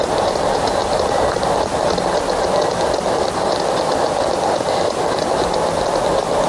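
Ghost box (spirit box) sweeping through radio stations: a steady hiss of static chopped by rapid, even ticking.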